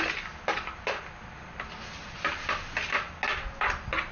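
A metal spoon clinking and scraping against a bowl in irregular taps as sauce is scooped out and spooned over a raw whole chicken.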